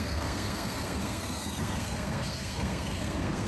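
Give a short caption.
Cars of a Norfolk Southern manifest freight train rolling past at track level: a loud, steady wheel-on-rail rumble, with brief high wheel squeals now and then.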